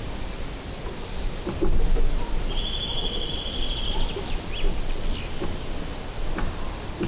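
Songbirds singing in woodland: a few short high chirps, then one fast, even trill lasting about a second near the middle, over a low rumbling noise.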